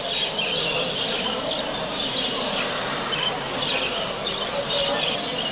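Many exhibition budgerigars chirping and chattering together, with frequent short, high chirps over a steady background of bird chatter.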